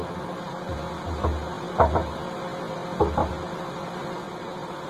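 Steady low room hum, with a few short faint knocks about one and a half seconds in and again about three seconds in.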